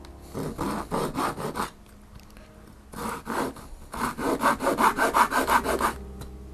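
Small hand saw cutting into a block of paulownia wood with quick back-and-forth strokes. The strokes come in three spurts with short pauses between them, and the last spurt is the longest and loudest.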